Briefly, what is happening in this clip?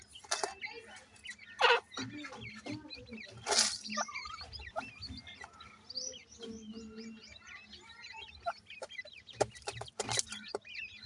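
Grey francolin hen clucking to her chicks, with the chicks' thin peeps. Short, sharp clicks and taps are scattered throughout.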